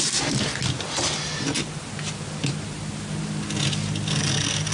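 Duct tape and a plastic sheet being handled and pressed down by hand: soft rustling and crinkling with a few small clicks, over a faint steady low hum.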